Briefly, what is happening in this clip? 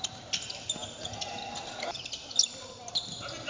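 Live court sound in a big gym: a basketball bouncing on the hardwood floor in sharp repeated thuds, with short squeaks and voices echoing in the hall. The sound changes abruptly a few times where the footage is cut.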